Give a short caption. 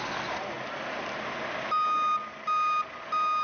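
Acco rear-loader garbage truck's diesel engine running as it moves.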